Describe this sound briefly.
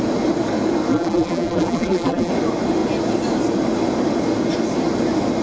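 Steady drone inside an airplane cabin in flight: engine and air noise with a strong low hum that holds level throughout.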